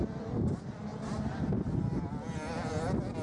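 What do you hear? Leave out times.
Off-road motorcycles racing on a beach sand track, their engines revving up and down as they ride the course at a distance.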